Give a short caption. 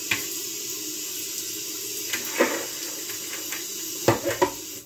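Kitchen tap running into a plastic bowl in the sink, water splashing steadily, with a few sharp knocks along the way.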